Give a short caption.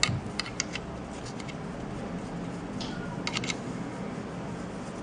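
Small scattered clicks and taps from handling a miniature and a paintbrush during painting.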